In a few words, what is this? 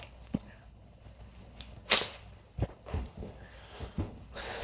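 handling noise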